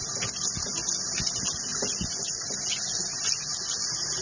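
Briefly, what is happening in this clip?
Water spraying steadily from a hand-held shower head onto a small dog's wet coat in a tub.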